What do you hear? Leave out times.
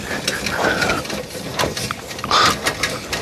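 A scissor jack being cranked under a snowplow frame, lifting it: faint, irregular metallic clicks and creaks as the plow mount tilts up.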